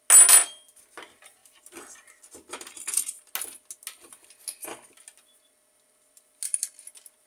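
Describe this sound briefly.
Metal and plastic parts of an HP LaserJet 1300 fuser assembly being taken apart and handled: irregular clicks and clinks of small metal brackets and springs.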